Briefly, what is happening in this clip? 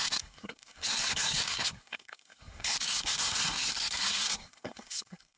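Bowl gouge cutting a spinning green wood bowl blank on a Laguna lathe.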